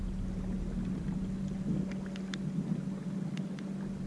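Electric trolling motor on a fishing kayak running with a steady low hum, switched on right at the start, over light water noise and a few faint ticks.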